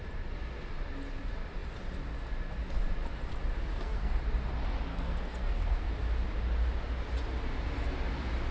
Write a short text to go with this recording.
“Outdoor market in the square at the time of covid19” Soundwalk, Chapter LIV of Ascolto il tuo cuore, città. I listen to your heart, city. Thursday April 23rd 2020. Shopping in the open air square market at Piazza Madama Cristina, district of San Salvario, Turin, fifty four days after emergency disposition due to the epidemic of COVID19. Start at 11:27 a.m., end at h. 11:59 a.m. duration of recording 22’10”, The entire path is associated with a synchronized GPS track recorded in the (kml, gpx, kmz) files downloadable here: